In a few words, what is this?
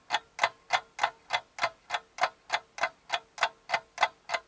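clock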